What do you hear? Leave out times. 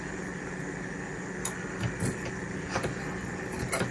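A hex driver turning a small screw down through a nylon lock nut held in pliers on a carbon-fibre drone frame, giving a few faint, irregular clicks and scrapes of metal tool on screw and frame. A steady low hum runs underneath.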